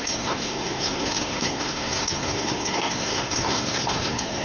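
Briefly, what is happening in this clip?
K'nex ball machine running: plastic balls clicking and clattering along the tracks and through the lifts, a dense run of irregular clicks over a steady mechanical background.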